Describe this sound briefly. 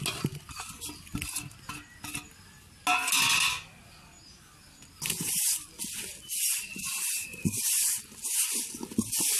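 A hand mixing mushroom pieces into a dry flour-and-spice coating in a steel bowl.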